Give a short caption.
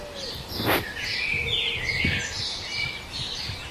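Several small birds chirping and twittering.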